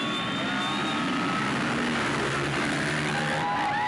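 A pack of motocross dirt bikes revving hard together as they accelerate away from the start, a dense, steady engine noise with thin high whining tones over it.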